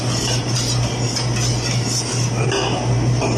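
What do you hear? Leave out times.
Metal spoon clinking and scraping against a can and the rim of a stainless steel pot in irregular clinks, over a steady low hum.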